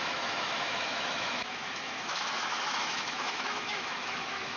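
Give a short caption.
Chicken pieces deep-frying in a large wok of hot oil.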